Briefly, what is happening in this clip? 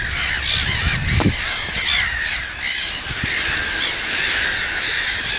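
A flock of birds calling, many short overlapping calls throughout.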